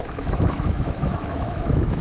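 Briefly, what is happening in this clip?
Mountain bike ridden over a sandy trail: the tyres rolling through sand with irregular knocks and rattles from the bike over bumps, under steady wind noise on the microphone.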